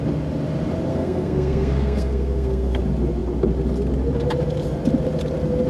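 Jeep running slowly over a bumpy dirt trail, heard from inside the cab: a steady low engine drone with a tone that rises a little in pitch about halfway through as it speeds up, and a few light knocks and rattles.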